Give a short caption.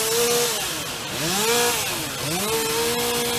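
Chainsaw at work in tree trimming, revving up and dropping back again and again. Each rev climbs, holds briefly and falls.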